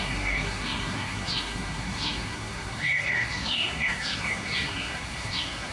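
Several songbirds chirping: short high notes that drop in pitch, a few each second and busiest around the middle, over a steady outdoor background hiss.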